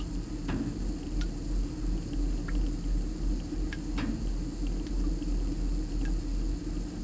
Woodbridge, UK - leaky connection with spray & drip